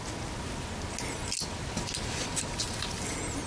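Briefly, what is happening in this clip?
Small sharp clicks and crackles of a chainsaw carburetor's parts handled in gloved hands as its cover, gasket and diaphragm are taken off.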